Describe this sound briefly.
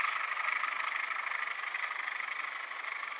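Model train running on garden railway track.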